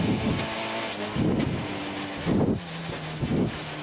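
Citroën C2 rally car's engine running hard on a gravel stage, heard from inside the cabin, its pitch dropping about two and a half seconds in. Several heavy rumbling surges of noise from gravel and bumps against the body are mixed in.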